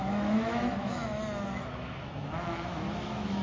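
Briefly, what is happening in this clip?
Rally car engine revving hard on a tight circuit, its note rising and falling with throttle and gear changes.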